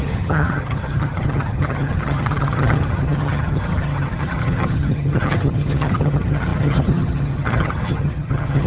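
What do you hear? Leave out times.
Wind rushing over the microphone of a camera riding on a mountain bike at speed down a muddy dirt trail, with the low rumble and rattle of the bike over rough ground.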